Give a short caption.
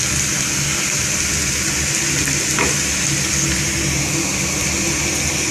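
Sliced onions sizzling steadily in hot oil in a nonstick frying pan as they are browned, stirred with a spatula, with a few faint ticks and a low steady hum underneath.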